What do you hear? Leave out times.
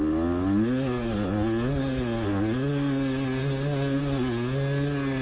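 Two-stroke enduro motorcycle engine revving hard in repeated rising and falling surges, working in deep sand.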